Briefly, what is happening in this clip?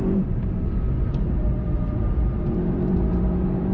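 In-car sound of a VW Golf 7 GTI TCR's turbocharged four-cylinder engine on track.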